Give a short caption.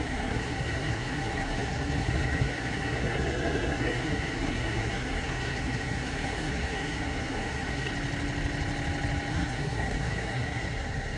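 Compact tractor's engine running at a steady idle.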